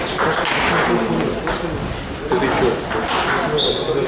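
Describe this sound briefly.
Table tennis ball being struck by rubber paddles and bouncing on the table in a rally: a string of sharp, irregular clicks, with voices talking in the hall.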